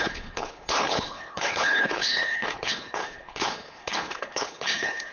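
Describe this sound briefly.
Gunshots on a steel shooting course, each hit answered by the ring of a struck steel plate target.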